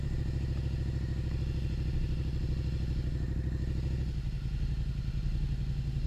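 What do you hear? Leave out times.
Motorcycle engine running steadily while it is ridden at low speed.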